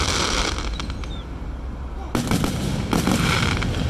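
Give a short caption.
Aerial firework shells bursting overhead at a fireworks display.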